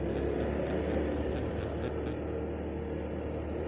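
Motorcycle engine running steadily while riding, with a run of light ticks, about four a second, over the first two seconds.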